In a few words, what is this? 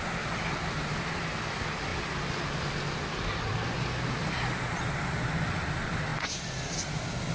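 church bell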